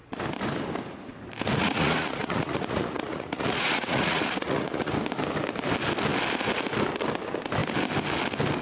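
Aerial fireworks going off: a dense run of rapid bangs, pops and crackling that fades in at the start and grows louder about a second in.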